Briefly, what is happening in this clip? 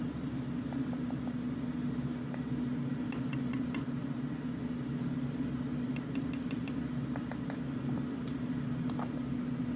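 Scattered clinks and taps of glass and metal.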